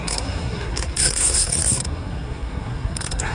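Ultralight spinning reel's drag buzzing in several short bursts and one longer run of about a second as a hooked fish dives and pulls line, over a steady low rumble.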